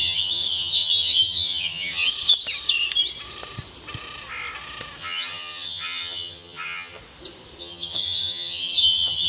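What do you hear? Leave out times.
Several songbirds singing.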